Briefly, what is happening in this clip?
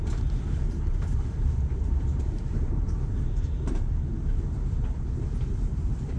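Passenger train running, heard from inside the carriage: a steady low rumble that grows a little louder as the train pulls out of the station and picks up speed, with occasional sharp clicks from the wheels on the track.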